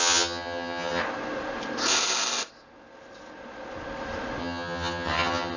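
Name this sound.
welder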